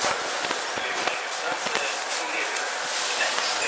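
Steady hiss of metro station ambience heard from inside a standing train car with its doors open, with faint scattered clicks and rustles.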